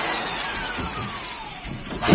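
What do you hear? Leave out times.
Corded electric drill with a long auger bit boring into hardwood boat timbers, the motor's pitch sagging and recovering as the bit bites.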